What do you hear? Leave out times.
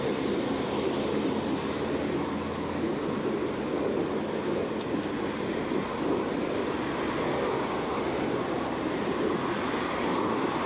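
Wind rushing over the microphone of a camera riding on a moving bicycle, mixed with road traffic on the adjacent street.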